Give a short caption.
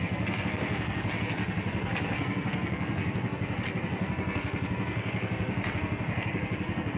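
Small engine of a motorized outrigger fishing boat running steadily at an even speed.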